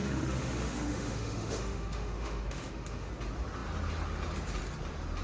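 Stick (arc) welding on a steel exhaust muffler for a truck: the arc crackles and sizzles as the rod burns. Under it runs a steady low rumble.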